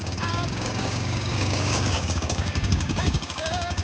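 Small petrol engine idling with a fast, even put-put, most likely the gas golf cart's, with a few brief voices over it.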